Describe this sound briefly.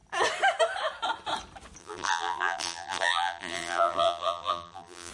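A person laughing in quick, repeated bursts.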